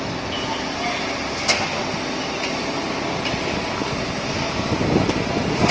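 Rough-terrain crane's diesel engine running steadily under load while it slews a suspended steel truss, growing louder near the end. A couple of sharp metallic clicks, one about two seconds in and one near the end.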